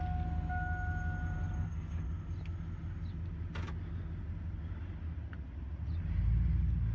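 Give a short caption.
Pickup truck's engine idling with a steady low rumble heard from inside the cab.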